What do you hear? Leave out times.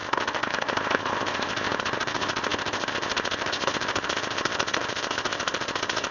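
Homemade free-piston Stirling engine made of drink cans running, its balloon diaphragm beating a small metal piece held against it into a fast, even rattle.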